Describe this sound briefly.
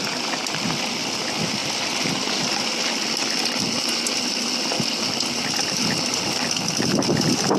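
Mountain bike rolling over a dry dirt and gravel trail: tyres crunching.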